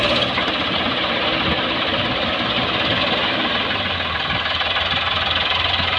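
Farmtrac 60 tractor's diesel engine running steadily under load as it hauls a fully loaded trolley up a sandy slope. The engine note drops lower about three and a half seconds in.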